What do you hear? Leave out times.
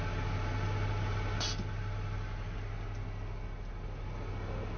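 Rosenbauer fire truck's pump and engine running steadily, with water rushing out of a hose and splashing.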